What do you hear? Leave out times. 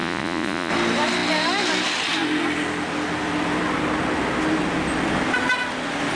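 Street traffic: car engines running and passing at the curb.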